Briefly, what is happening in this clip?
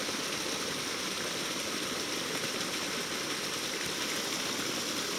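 Shallow creek running over a rocky bed: a steady, even rush of flowing water.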